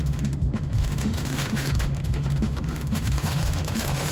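Clear plastic wrap crinkling as it is pulled and peeled off a tablet case, with quick light clicks and taps of long fingernails on the plastic and case.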